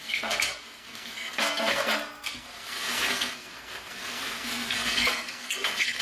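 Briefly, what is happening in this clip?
Ice cubes poured from a plastic bag into a glass jar, rattling and clinking in uneven bursts, with the plastic bag crinkling.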